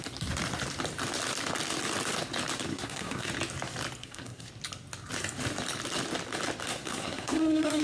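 Crinkly plastic bag of Tottis oregano potato chips being handled and squeezed, a dense run of crackles, with a brief hummed 'mm' near the end.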